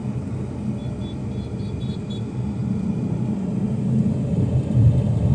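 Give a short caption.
Road noise of a moving car, heard from inside.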